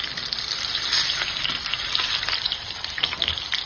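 Breaded fish fillet frying in shallow hot oil in a pan: a steady sizzle with many small crackles, swelling louder about a second in, as the fillet is being turned over with tongs.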